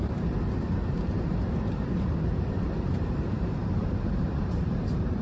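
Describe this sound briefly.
Steady cabin noise of an Airbus A380 in flight: an even, deep rush of engine and airflow noise heard from an economy seat.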